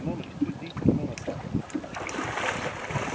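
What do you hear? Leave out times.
River water splashing as a hooked salmon thrashes at the surface close to a wading angler.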